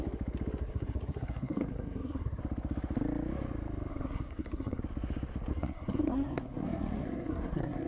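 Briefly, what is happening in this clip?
Dirt bike engine running on a rough trail, its revs rising and falling over and over as the throttle is worked.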